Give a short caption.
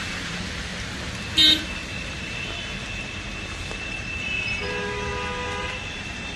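Street traffic with car horns.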